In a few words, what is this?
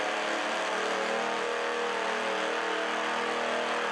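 garden tractor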